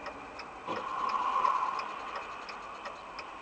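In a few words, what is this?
ticking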